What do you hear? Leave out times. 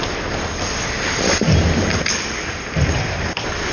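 Ice hockey play on an indoor rink: skates scraping the ice over a steady hiss.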